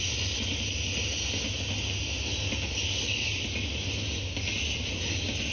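Double-stack intermodal freight train rolling past: a steady low rumble with an even hiss of the cars' wheels on the rails.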